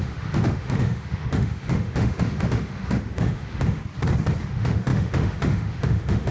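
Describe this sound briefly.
Fireworks going off in a rapid barrage.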